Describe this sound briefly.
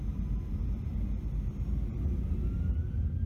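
Airliner jet engines heard from inside the cabin: a steady, loud rumble with a thin whine that slowly rises in pitch, as the engines spool up.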